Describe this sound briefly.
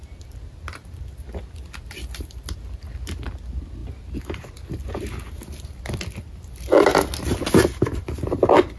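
Protective packing wrap on a new handbag crinkling and tearing as it is pulled off the hardware by hand, in short, faint, intermittent rustles.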